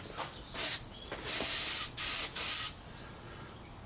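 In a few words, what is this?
airbrush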